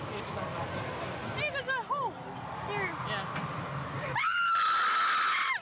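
Fairground ride rumble with distant riders' whoops and calls, then near the end a loud, high, sustained scream held on one pitch for over a second as the Zipper ride swings into motion.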